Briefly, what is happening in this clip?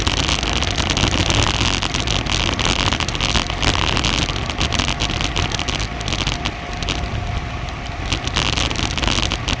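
Wind rushing and buffeting over a bike-mounted action camera's microphone while riding, with a crackling rattle from the road and bike.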